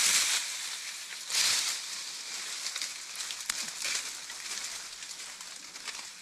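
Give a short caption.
Leafy tree branches rustling and swishing as a person moves and pushes through them, with scattered small clicks of twigs.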